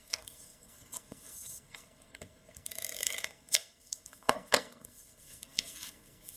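A handheld tape runner laying adhesive on a cardstock panel: two short rasping strokes about one and a half and two and a half seconds in, among scattered clicks and taps as the runner and card are handled.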